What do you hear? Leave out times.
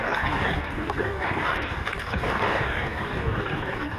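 Lake water sloshing and lapping against a moving kayak's hull, with the splash of paddle strokes, heard close up from the bow deck.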